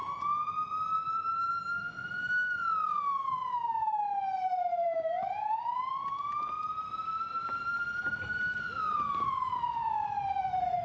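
Ambulance siren wailing, its pitch rising slowly and falling back about every six seconds, and the louder sound throughout.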